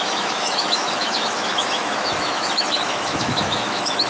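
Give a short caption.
Outdoor ambience full of short, high bird chirps and tweets, over a steady background hiss with a faint constant hum. A few short low rumbles stand out.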